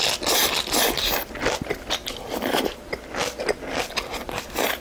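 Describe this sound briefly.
Close-miked eating: a steady run of bites, crunches and chewing clicks.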